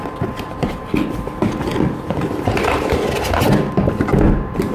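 Cardboard packaging being handled as an inner white cardboard box is taken out of a retail box: scattered light taps, scrapes and rustles, a little busier in the middle.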